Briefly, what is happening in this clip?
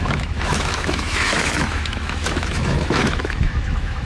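Steady low rumble of a running vehicle, with irregular clattering and sharp knocks scattered throughout.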